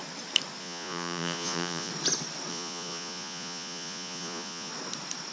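A dog sniffing at a small fish held out to it, with a few faint snuffles in the first half, over a steady thin high whine.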